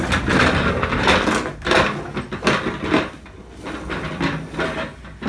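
Toy telephone pull toy clacking and rattling on its wheels as it is dragged across a wooden floor by its string: an uneven run of clicks and knocks that thins out near the end.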